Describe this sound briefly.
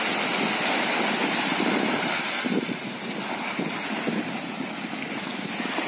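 Small waves washing onto the shore, with a moderate wind buffeting the microphone in irregular gusts.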